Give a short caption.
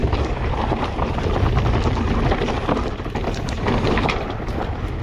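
Wind buffeting a GoPro microphone during a fast mountain-bike descent, a steady low rumble. Tyres run over rough trail, with scattered knocks and rattles from the bike throughout.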